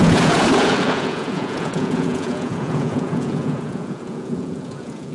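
Thunder: a loud clap that hits suddenly, then rumbles on and slowly fades, over steady heavy rain.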